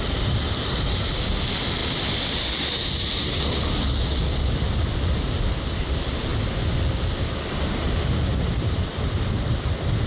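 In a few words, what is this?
wind and surf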